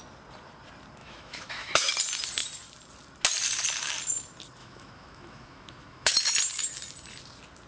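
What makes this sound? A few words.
glass bottle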